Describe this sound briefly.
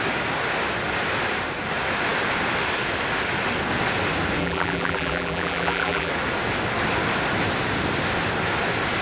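Torrential rain and strong wind of a Category 4 cyclone.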